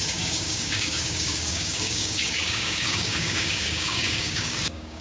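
Giloy and tulsi decoction boiling hard in a steel pot: steady bubbling that cuts off abruptly near the end.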